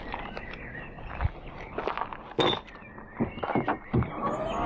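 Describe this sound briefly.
A plastic carrier bag rustles.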